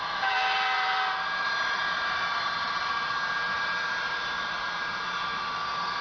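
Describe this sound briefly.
Sound from an HO-scale model EMD SD70MAC locomotive.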